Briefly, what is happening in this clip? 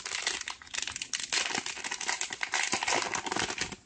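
Foil wrapper of a 2021 WNBA Prizm trading-card pack being torn open and crinkled by hand.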